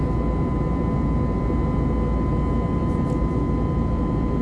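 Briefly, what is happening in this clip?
Airbus A320neo jet engine and airflow noise heard inside the cabin in flight: a steady deep rumble with a steady high whine over it, unchanging throughout.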